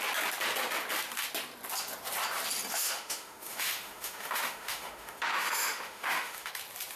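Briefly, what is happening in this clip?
Irregular knocks of a hammer on a wooden casting flask, and packed sand crunching and scraping as the sand mould is broken open by hand to free a freshly poured aluminium casting.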